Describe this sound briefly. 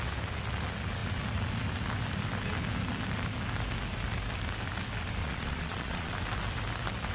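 Steady spring rain falling on grass and leaves, with scattered light drop ticks over a heavy low rumble.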